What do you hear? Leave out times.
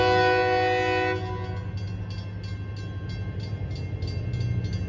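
Horn of California Northern genset switcher CFNR 501 sounding for a grade crossing.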